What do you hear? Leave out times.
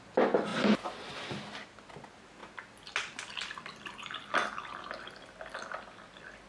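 Spoon and beaters clinking and scraping against a stainless-steel mixing bowl and a glass of iced milk while whipped coffee foam is scooped: a string of scattered clinks and knocks.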